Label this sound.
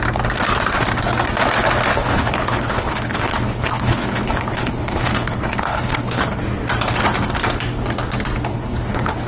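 plastic packaging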